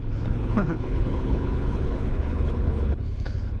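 Yamaha Ténéré 700's parallel-twin engine running at a steady low throttle on a slow off-road track, with wind rushing over the bike-mounted microphone. About three seconds in, the engine note drops and quietens.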